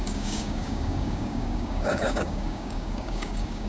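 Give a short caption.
A dip pen nib scratching faintly on paper while writing in cursive. The scratches come in three runs of short strokes with pauses between.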